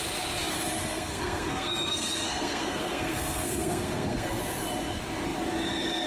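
A bank of drywall screw thread rolling machines running together: a dense, steady mechanical clatter with brief high-pitched squeals now and then.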